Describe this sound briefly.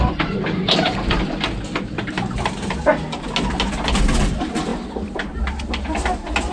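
Birds in a coop.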